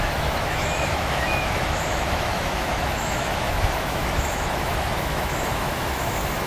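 Steady rushing of the Lachine Rapids on the St. Lawrence River, with wind buffeting the microphone. A short, high chirp repeats about once a second over it.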